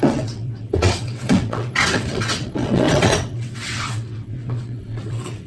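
Workshop handling noise: a few sharp knocks and clatters of tools being picked up and set down, then rummaging and rubbing, over a steady low hum.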